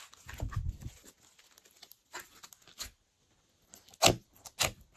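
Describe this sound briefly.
Hands squeezing, stretching and kneading glossy slime in a glass dish: a dense, irregular run of sticky pops, crackles and squelches.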